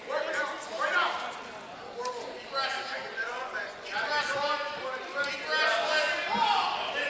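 Several voices calling out in a large gym hall, heard at a distance and coming in short stretches, with a few faint knocks.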